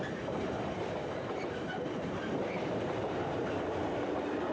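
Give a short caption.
Container flat wagons of a freight train rolling past at close range: a steady, loud noise of steel wheels running on the rails.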